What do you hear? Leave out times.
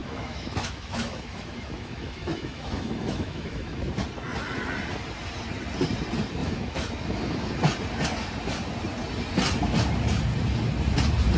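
Express train running at speed, heard from outside the coach.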